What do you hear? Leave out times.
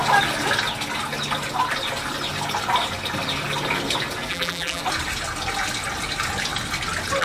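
Water running and splashing steadily at a pond, with scattered drips.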